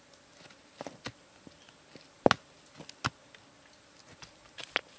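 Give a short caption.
Scattered sharp knocks and cracks with short bursts of rustling as rocks are shifted and dry leaves, twigs and sticks are trodden on and handled on a rocky forest floor.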